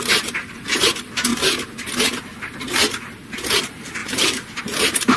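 Rotary cutter blade slicing through stacked quilting fabric strips on a cutting mat, a run of short, faint cutting strokes about two a second, as the strip set is cut into two-inch segments.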